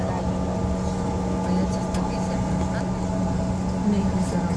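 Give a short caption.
Airliner engines heard from inside the passenger cabin: a steady, even hum with a strong low drone as the plane lines up on the runway for takeoff.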